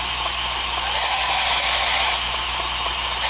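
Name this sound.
belt grinder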